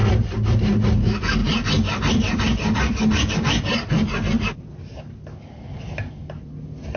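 A rasp drawn in quick, rhythmic strokes over a wooden axe handle, several rasping strokes a second as the wood is shaped. About four and a half seconds in it cuts off and gives way to quieter, scattered scrapes of a knife blade on the handle.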